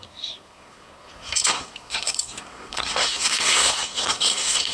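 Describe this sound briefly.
Rustling and crunching of tall grass and dry stalks as a hooked fish is swung out of the water onto the bank and handled.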